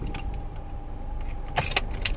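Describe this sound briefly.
Low steady rumble inside a car.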